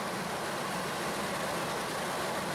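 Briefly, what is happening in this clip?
Steady, even rushing noise of a vehicle on the move: road and wind noise.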